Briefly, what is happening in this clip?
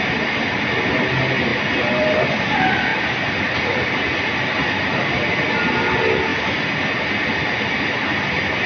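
Steady background noise, an even hiss with no rhythm or change, with a few faint distant voices now and then.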